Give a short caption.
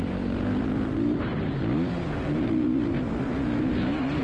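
Motocross motorcycle engines revving on a dirt track, the pitch climbing and dropping over and over as the throttle opens and closes.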